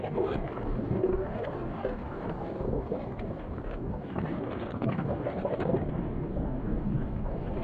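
Muffled underwater water sounds: a soft, steady swishing and gurgling with faint ticks.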